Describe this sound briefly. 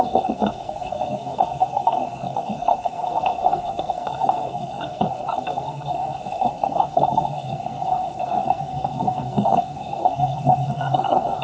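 Muffled underwater ambience picked up by a submerged action camera's microphone: a steady low rumble with irregular faint clicks and knocks, and two faint steady high tones.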